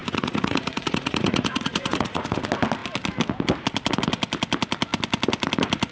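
Paintball markers firing rapidly, a continuous stream of sharp pops at more than ten shots a second.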